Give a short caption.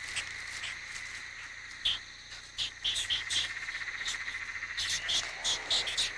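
Night insects chirping.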